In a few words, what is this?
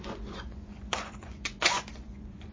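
drill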